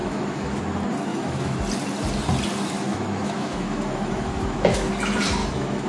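Water pouring steadily into a blender jar of pre-soaked rice. There is one short knock about four and a half seconds in.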